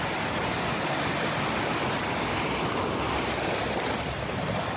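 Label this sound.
ocean waves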